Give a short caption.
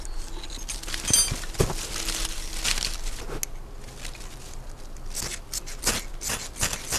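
Birch bark being torn and shredded by hand into tinder: runs of small rips and crackles in spells, with short pauses between.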